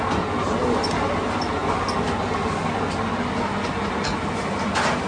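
Steady machine hum of a busy kitchen, with a few light knocks and clinks, the sharpest about five seconds in.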